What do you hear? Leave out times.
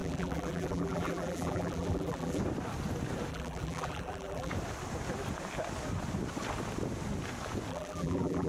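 Wind buffeting the camera's microphone, a steady rumbling noise, with faint voices of passers-by in the background.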